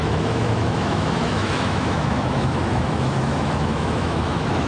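Steady street traffic noise: a continuous rush of vehicles on a busy city road, with a low hum underneath.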